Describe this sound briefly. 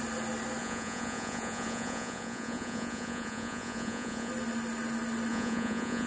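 Mini lathe running while a carbide tool turns the aluminium workpiece: a steady motor whine with cutting noise.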